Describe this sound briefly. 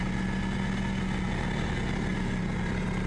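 Snorkeled ATV engine running steadily at cruising speed while the quad wades up a muddy creek. The pitch holds nearly constant.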